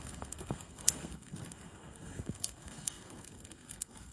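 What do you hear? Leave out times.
Small fire of damp pine branches crackling.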